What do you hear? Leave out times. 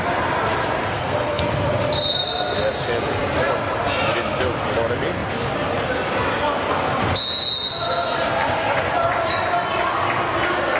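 Indoor gym during a basketball game: a ball bouncing on the court, short high sneaker squeaks several times, and a steady murmur of spectators' voices.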